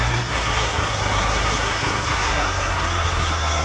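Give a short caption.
DAF XF 105.460 tractor unit's PACCAR MX 12.9-litre straight-six diesel idling steadily, heard from the cab.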